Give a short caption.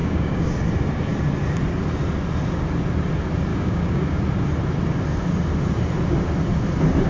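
Moscow Metro train heard from inside the car as it pulls out of a station and runs into the tunnel.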